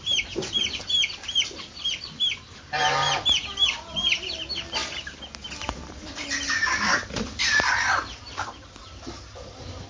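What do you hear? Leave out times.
Chickens calling.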